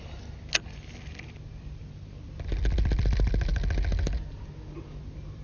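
A baitcasting reel being cranked in a quick burst, giving a rapid even ticking for about a second and a half near the middle, after one sharp click about a second in.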